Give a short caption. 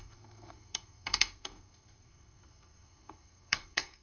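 Tin snips cutting hexagonal metal grille mesh along the edge of a plastic grille insert: about a dozen sharp snips at irregular gaps, a few in quick pairs.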